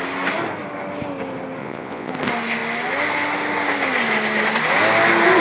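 Jet ski engine running at speed, its pitch dipping and climbing again as it turns, growing louder near the end as it swings in close throwing spray.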